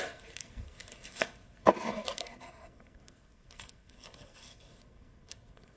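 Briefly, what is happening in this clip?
Plastic bags and cardboard packaging being handled: irregular bursts of crinkling and rustling.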